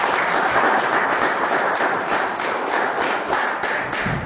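Audience applauding, dense overlapping hand claps that die away near the end.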